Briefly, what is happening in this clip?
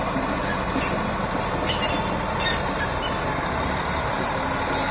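Caterpillar D8R crawler dozer on the move: its diesel engine runs steadily under the clank and squeal of the steel tracks, with scattered sharp metal clanks.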